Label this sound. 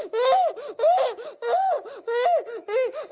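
child voice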